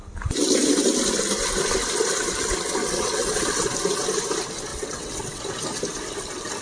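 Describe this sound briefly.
Water poured from a plastic bucket into the top opening of a 20-litre battery knapsack sprayer's plastic tank.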